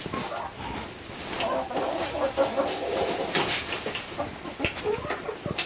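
Backyard hens clucking softly in the coop, a run of low clucks between about one and a half and two and a half seconds in, with scattered light ticks.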